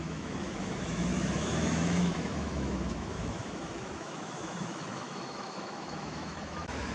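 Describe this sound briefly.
Heavy vehicle engines running in a string of short shots. A backhoe loader's diesel runs first.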